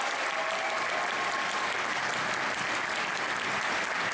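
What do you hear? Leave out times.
Concert audience applauding in a large hall.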